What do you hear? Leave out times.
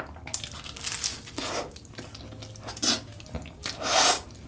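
Close-miked eating: biting into and chewing large custard-filled cream puffs topped with Nutella chocolate. Short mouth sounds come irregularly.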